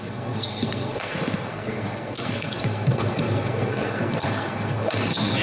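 Badminton rally, heard faintly: sharp racket strikes on the shuttlecock about once a second, with short shoe squeaks on the court, and a brief burst of voices near the end.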